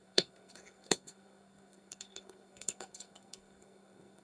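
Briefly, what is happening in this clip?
Plastic K'NEX rods and connectors clicking and snapping as they are pushed together and handled, in scattered irregular clicks.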